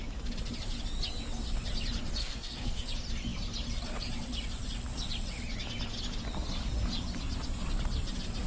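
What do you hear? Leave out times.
Small birds chirping: many quick, high chirps, with a thin, steady high-pitched tone that comes and goes.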